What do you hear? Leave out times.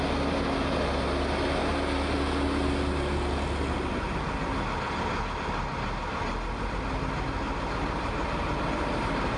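Case 580L Turbo backhoe loader's diesel engine running under load, its revs rising and falling as it drives and works the loader bucket with a load of topsoil.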